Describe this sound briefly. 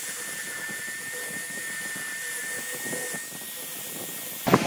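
A small high-speed power tool running steadily with a hissing, high-pitched sound and a faint tone that wavers as it is loaded, changing character a few times.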